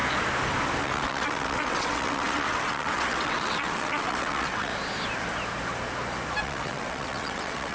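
Waterbirds calling on a lake: short calls come and go several times, one with a rising and falling pitch about four and a half seconds in, over an open-air noise bed and a low hum that fades out about halfway through.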